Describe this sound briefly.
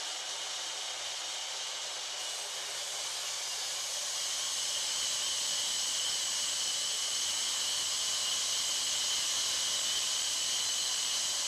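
Large sawmill band saw ripping lengthwise through a heavy log slab.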